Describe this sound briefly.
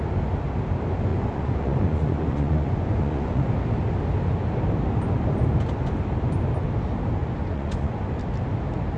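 Steady rumble of road traffic.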